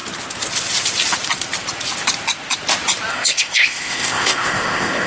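A run of short, sharp animal clucks and chirps, several a second, loudest just past the middle and ending in a brief rising squeak. A steady rushing noise sets in near the end.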